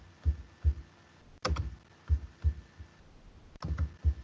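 Soft clicks and low thumps of a computer mouse being worked at a desk, about two a second and unevenly spaced, with a couple of sharper clicks among them.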